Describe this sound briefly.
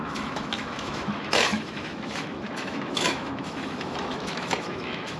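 Wet cement mix being scraped and spread across a concrete roof slab with a hand tool: irregular rasping strokes, some short and sharp, some longer.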